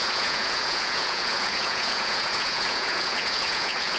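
Congregation applauding, a steady round of clapping.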